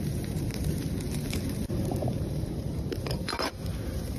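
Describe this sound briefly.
Liquid sizzling and bubbling in an aluminium mess tin over a charcoal grill, with a few sharp metal clinks, one ringing briefly.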